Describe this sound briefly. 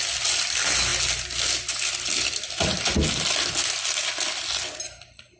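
Plastic packaging bag crinkling and rustling as it is opened by hand.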